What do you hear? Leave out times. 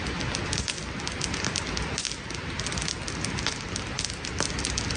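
Campfire of split wood crackling: irregular sharp pops and snaps, a few of them louder, over a low steady hiss of the flames.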